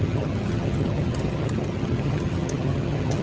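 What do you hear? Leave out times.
Air conditioner running steadily: a low hum with a hiss over it.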